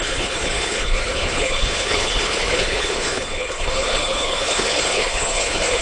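A 1/10-scale RC crawler truck's electric motor and geared drivetrain whining steadily as it crawls over rough ground, over a low rumble.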